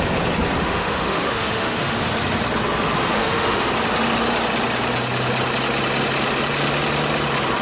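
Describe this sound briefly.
Modulo M108d midibus heard from inside, running with steady engine and road noise.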